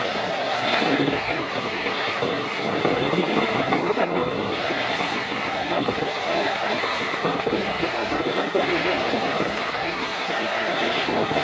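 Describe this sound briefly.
Airbus A380's four Engine Alliance GP7200 turbofan engines running at taxi power as the jet taxis: a steady jet-engine noise with a thin high whine.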